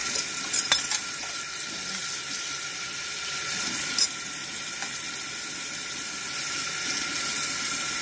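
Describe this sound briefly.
Kitchen tap running steadily into a sink while a small plastic water bottle is rinsed under the stream.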